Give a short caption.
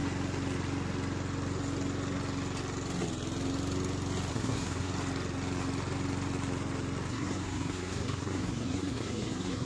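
Petrol roller lawn mower engine running steadily at an even speed.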